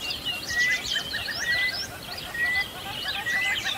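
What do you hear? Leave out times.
Many small birds chirping and singing together.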